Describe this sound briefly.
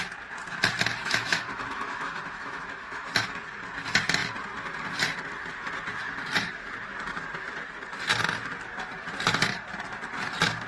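Balls rolling around the clear plastic funnel bowls of a toy marble run: a continuous rolling sound with frequent sharp clacks as they hit one another, drop into the centre tubes and rattle down the plastic pipes.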